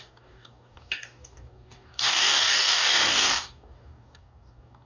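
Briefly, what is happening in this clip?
A cordless drill with a socket spinning bolts down.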